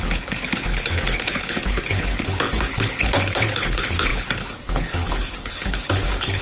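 Whisk stirring thick custard in a stainless steel bowl, with quick, irregular clicks and scrapes of metal against the bowl.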